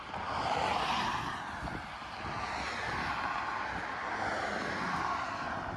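Road traffic: cars passing close by on the road, a steady rush of tyres and engines that swells about half a second in and then holds.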